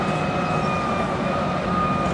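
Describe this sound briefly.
Hitachi Zaxis 350 LCN crawler excavator working.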